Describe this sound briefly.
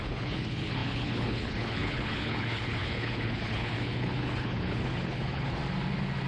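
Enduro race car's engine running hard under load, heard from inside the cabin.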